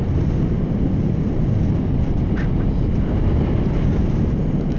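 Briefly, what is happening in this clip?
Wind rushing over the camera microphone of a paraglider in flight, a loud, steady low rush of airflow.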